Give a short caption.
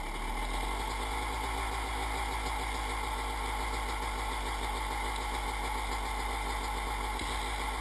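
Dirt bike engine running steadily.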